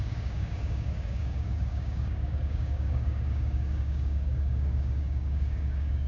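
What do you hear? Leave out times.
Steady low rumble of fire apparatus diesel engines running at pumping speed to supply the master streams.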